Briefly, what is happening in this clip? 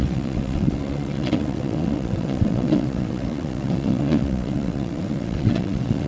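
New Holland TX65 combine harvester running while harvesting wheat.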